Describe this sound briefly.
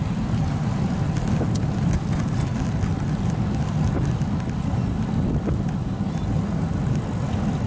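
Steady low wind rumble on the microphone of a camera moving along on a road bike.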